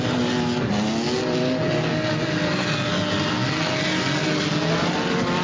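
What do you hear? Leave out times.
A pack of banger racing cars racing together, several engines revving up and down at once with their pitches overlapping and gliding as they accelerate and lift through the bends.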